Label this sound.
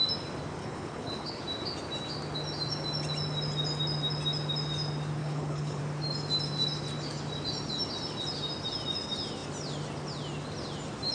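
bird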